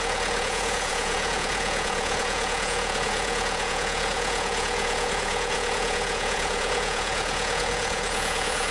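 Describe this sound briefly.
A 2001 Ditch Witch trencher's engine running steadily at an even speed while its hydraulics work the backhoe boom.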